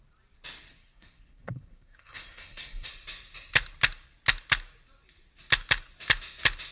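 Paintball markers firing: sharp pops in two quick runs of about four shots each, around three and a half and five and a half seconds in.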